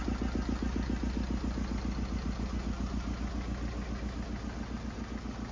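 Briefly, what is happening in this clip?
Lister CE stationary engine driving a 5 kW generator, running steadily at constant speed with a rapid, even beat of firing strokes.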